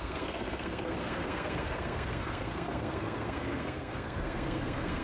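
Tractor-driven MUS-MAX 11 Z wood chipper running steadily while chipping crane-fed logs, the chips blown out through its discharge spout, together with the tractor engine under load.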